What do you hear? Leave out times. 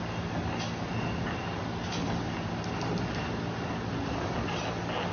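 Boxing gloves landing punches, with feet shuffling on the ring canvas, as scattered irregular smacks over a steady low hum.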